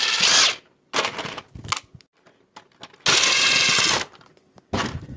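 Cordless electric screwdriver running in two bursts of about a second each, backing screws out of an inkjet print head carriage; the first whine rises in pitch near its end. Small clicks and rattles fall between the bursts.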